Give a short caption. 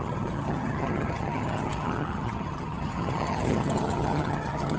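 A suitcase being wheeled along pavement, its wheels rumbling with irregular clacks and knocks, over steady road traffic noise.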